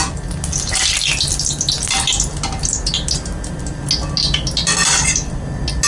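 Flour-battered jackfruit pieces frying in hot oil in an aluminium pan, crackling and spitting irregularly, with a slotted metal spatula scraping and clinking against the pan as the pieces are turned.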